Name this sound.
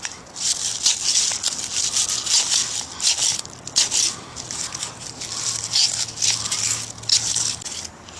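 fire starter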